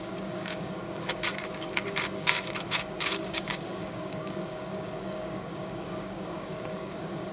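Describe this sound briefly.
Small plastic building bricks clicking and clattering as they are picked through by hand.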